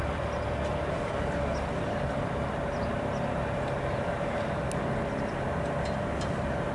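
Cessna 425 Conquest I's twin Pratt & Whitney PT6A turboprops running at low taxi power: a steady hum with a thin steady whine over a low rumble.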